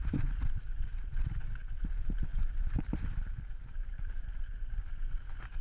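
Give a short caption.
Wind rushing over the microphone of a camera on a mountain bike descending a dirt trail, with a low rumble. The bike knocks and rattles over bumps and roots many times.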